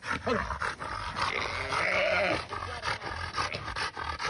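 A catch dog growling as it grips a pinned feral hog, over rustling and scuffling in dry grass. There is a harsher, louder outburst about two seconds in.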